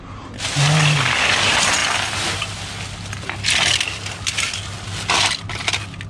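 Plastic bin bags rustling and crinkling as gloved hands rummage through them, longest about half a second in, with light clinks of small toy cars being picked out and set down on concrete.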